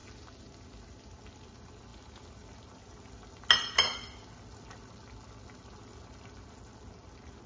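Coconut-milk cream sauce simmering in a pan on the stove, a steady low hiss. Two sharp clinks about three and a half seconds in.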